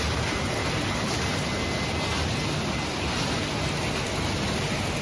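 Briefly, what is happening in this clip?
Refrigerator recycling line machinery running steadily in the plant: a constant low hum under a dense, even clatter.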